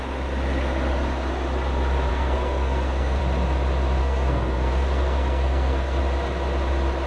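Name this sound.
skid steer engine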